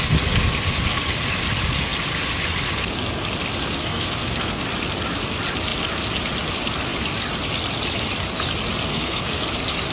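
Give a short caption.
Water running down a copper cup rain chain: a steady rush of trickling and splashing as it spills from cup to cup.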